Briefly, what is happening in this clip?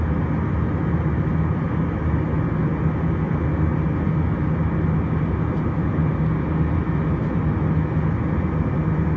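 Steady cabin noise of an Airbus A320-200 in flight, heard from a window seat over the wing: an even engine and airflow noise with a low hum, unchanging throughout.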